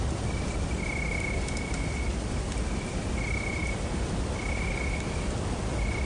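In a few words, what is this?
cricket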